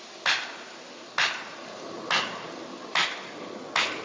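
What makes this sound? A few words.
tree felling blows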